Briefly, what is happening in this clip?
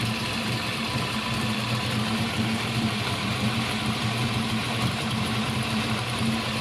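Engine idling steadily while its ignition timing is being set with a timing light; the timing is still not right at this setting, which the owner thinks was better at the previous one.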